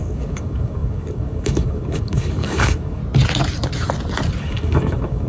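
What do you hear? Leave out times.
Sticker paper being handled and pressed onto a planner page: faint crinkling, with a few light clicks and taps.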